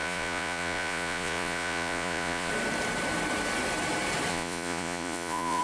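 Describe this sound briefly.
Class 158 diesel multiple unit running into the platform, its engine and wheel noise growing louder as it draws near.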